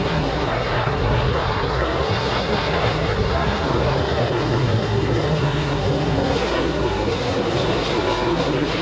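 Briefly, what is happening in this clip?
Boeing 747-400 freighter's four jet engines on a crosswind landing approach.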